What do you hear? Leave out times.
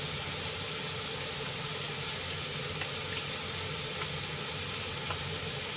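Pork, eggplant and vegetables sizzling steadily as they fry in oil in a frying pan.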